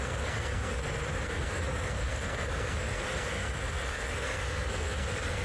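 Waterfall in heavy monsoon flow: a loud, steady rush of falling water, deepest in its low rumble, without a break.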